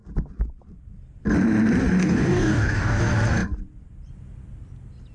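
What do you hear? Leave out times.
A few knocks as an FPV quadcopter hits the branches and ground.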